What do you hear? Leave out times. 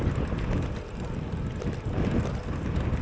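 Wind buffeting the microphone of a camera riding along on a moving bicycle, a steady low rush mixed with the noise of the ride.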